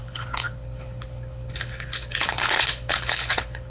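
Hard plastic toy parts clicking and scraping as a Beyblade X launcher grip is handled and fitted onto a string launcher, with a busier run of clicks a little past halfway.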